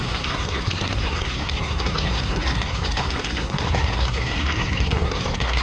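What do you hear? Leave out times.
Water pouring in a steady stream from a metal pipe spout of a stone village fountain into its trough, splashing on the water's surface.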